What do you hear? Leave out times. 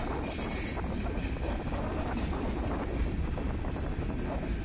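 Norfolk Southern freight train's tank cars and hopper cars rolling past with a steady low rumble.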